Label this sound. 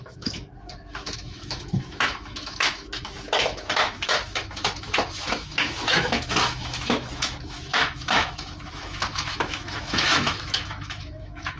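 plastic trunking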